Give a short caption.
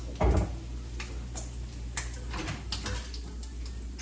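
Kitchen tongs clicking and knocking against a skillet as bacon is lifted out.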